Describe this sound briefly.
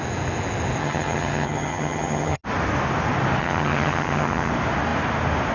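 City street traffic noise.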